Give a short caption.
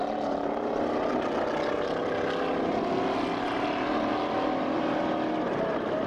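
Several dirt-track stock cars' engines running as they circle the oval, heard together as a steady drone with tones that waver as the cars move around the track.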